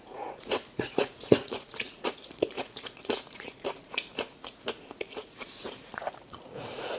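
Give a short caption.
Close-miked eating: crunchy bites and chewing of a dill pickle, many sharp crunching clicks in quick, irregular succession.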